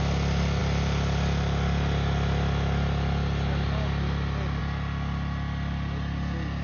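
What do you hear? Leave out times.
Generac Power Surge 7550 EXL portable generator's engine running steadily at constant speed after a remote-switch start.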